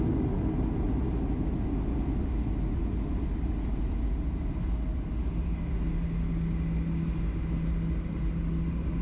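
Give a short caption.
Jet airliner cabin noise near landing.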